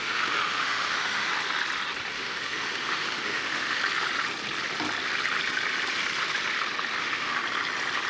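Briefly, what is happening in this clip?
Floured fish shallow-frying in hot oil in a skillet: a steady sizzle, with a few short taps and scrapes of a spatula as the pieces are turned.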